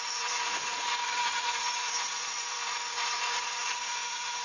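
Table saw with a dado blade running steadily: a constant whine over an even hiss.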